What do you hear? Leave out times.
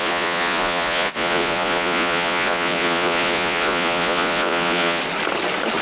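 A stream running steadily.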